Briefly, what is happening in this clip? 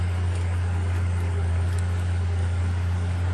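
Komatsu D37P bulldozer's diesel engine running steadily.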